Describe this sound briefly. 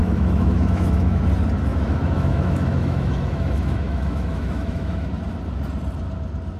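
Diesel locomotive air horn sounding two long blasts.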